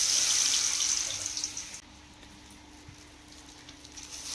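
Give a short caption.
A besan-battered egg piece dropped into hot oil in a wok.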